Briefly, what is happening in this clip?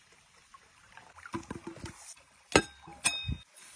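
A cleaver chopping vegetables on a thick wooden board: aubergine, red chillies and coriander.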